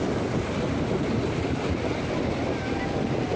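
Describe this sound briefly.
Jeep driving through a stream crossing: water churning and splashing around it, mixed with engine noise and wind on the microphone.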